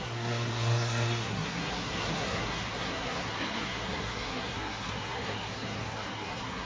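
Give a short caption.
Road traffic on a city street: a steady hum of passing cars. One vehicle passes close.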